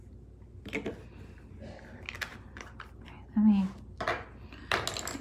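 A woman's voice muttering and half-whispering softly, with a few light clicks and taps in between.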